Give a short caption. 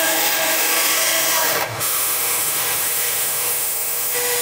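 Small cordless power tool cutting through the old driveshaft carrier's frame.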